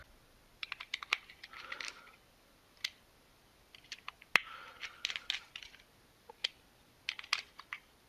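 Small screwdriver driving the belt-clip screws into the plastic back of a Baofeng UV-5R handheld radio. Scattered light clicks, with a few short scratchy turns of the bit.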